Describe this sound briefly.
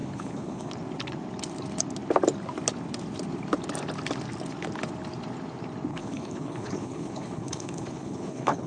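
Small boat travelling on the river: a steady low hum with light knocks and clicks scattered through.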